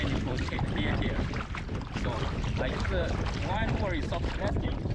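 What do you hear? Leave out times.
Wind buffeting the microphone as a plastic sit-on-top kayak is paddled over choppy water, with repeated short splashes and water slapping at the hull.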